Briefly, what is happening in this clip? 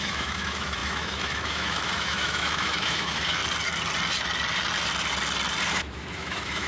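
Small plastic toy fire truck's wheels rolling and scraping along a rough painted concrete ledge as it is pushed by hand, making a steady rushing, gritty noise.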